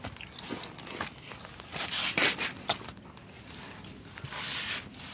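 Shuffling footsteps, scrapes and rustling of a person moving about and crouching down, with a few light clicks. The scuffs are loudest about two seconds in.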